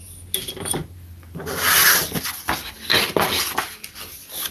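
Sheets of paper sliding and rustling as they are gathered on a cutting mat, with a longer swish about two seconds in and a couple of light knocks a little after three seconds.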